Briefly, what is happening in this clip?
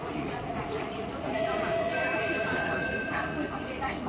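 Inside a C151B metro train running on elevated track: steady rumble of wheels on rail with a steady whine underneath.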